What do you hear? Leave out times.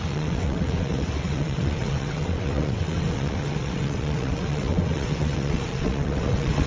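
A rigid inflatable boat under way at speed: its engine gives a steady hum under heavy wind buffeting on the microphone and the rush of churning water in the wake.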